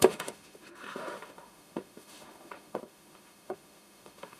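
Small steel parts of a Wildey pistol's bolt and barrel assembly clicking and rubbing as they are handled by hand, the cross pin pressed into place. There is a sharp click just after the start, then a few softer clicks about a second apart, with light sliding noise between.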